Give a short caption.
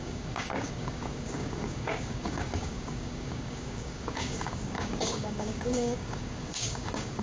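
Irregular sharp plastic clicks and knocks as a tan polymer Recover carbine kit is fitted around a Glock pistol and its parts pressed and snapped into place.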